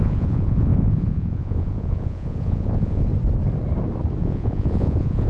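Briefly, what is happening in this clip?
Wind buffeting the microphone aboard a moving boat, a loud low rumble that rises and falls in gusts, over the wash of choppy water.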